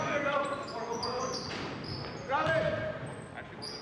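Basketball game in a gymnasium with a hard court. Sneakers squeak in many short, high chirps, the ball bounces, and players shout, with a louder shout about two and a half seconds in, all echoing in the large hall.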